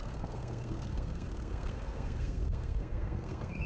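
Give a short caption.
A rental city bike rolling over stone paving: a steady low rumble of the ride.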